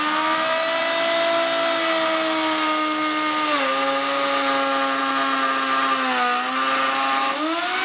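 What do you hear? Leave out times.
Table-mounted router with a core box bit cutting a half-round groove through a block of wood. The motor's whine drops in pitch and recovers as the bit bites into the wood.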